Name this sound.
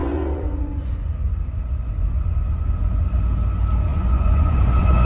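freight train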